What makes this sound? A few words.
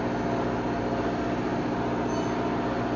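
machine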